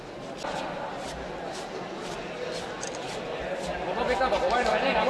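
Indistinct talking among a group of people, with one voice growing louder and clearer over the last couple of seconds.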